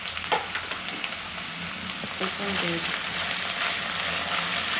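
Sliced onions frying in oil for beresta, a steady sizzle, with one sharp knock about half a second in and a few lighter clicks.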